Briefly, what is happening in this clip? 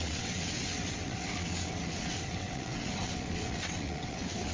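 Diesel locomotive R51 passes close by.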